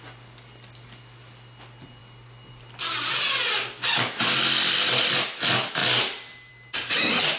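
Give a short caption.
Cordless drill/driver driving screws into a projector ceiling mount.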